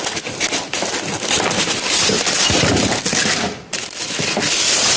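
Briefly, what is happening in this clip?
Cardboard box and paper packing being handled and pulled about by hand while a ceiling fan is unpacked.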